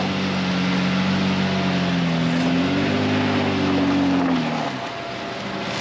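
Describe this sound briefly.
Honda Ridgeline's V6 engine revving up and down over and over as the truck works its way up a rocky off-road climb, with a few short knocks and scrapes mixed in.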